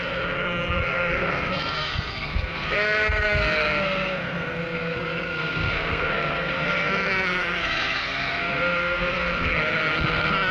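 A flock of Cotswold ewes and their three-week-old lambs bleating continuously, many calls overlapping. The loudest call comes about two and a half seconds in. The flock is calling out for the feed it expects from the farmer.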